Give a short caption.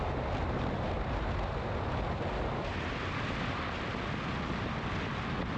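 Wind buffeting the built-in microphone of a GoPro Hero 7 on a moving motorcycle, with the bike's engine and tyre noise underneath.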